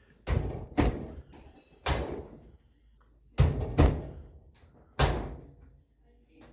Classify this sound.
Sound effects > Objects / House appliances